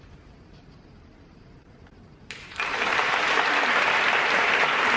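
Audience applause breaking out suddenly about halfway through, after a couple of seconds of quiet hall at the end of a choral piece, then carrying on steady and loud.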